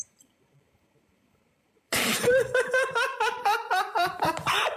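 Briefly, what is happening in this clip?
A couple of faint clicks in near silence.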